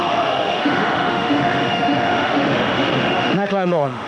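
Basketball arena crowd: a steady din of many fans' voices, with one louder voice near the end.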